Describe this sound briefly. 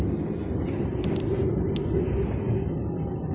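Steady low rumble of tyre and road noise inside the cabin of a moving Tesla Model 3, an electric car with no engine sound, with a few sharp ticks.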